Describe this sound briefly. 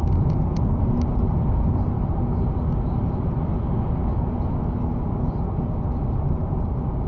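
Steady low road and engine rumble inside a car cruising at highway speed, heard from the windshield.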